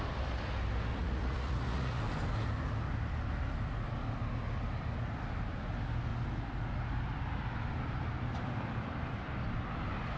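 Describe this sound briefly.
Street traffic: cars and other motor vehicles running and passing in a steady low rumble.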